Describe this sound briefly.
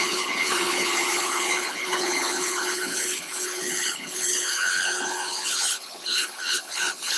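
Wood lathe spinning a wooden stand leg while a hand-held turning tool cuts it: a continuous scraping hiss of the cut over the lathe's hum.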